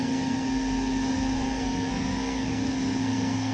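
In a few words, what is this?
machine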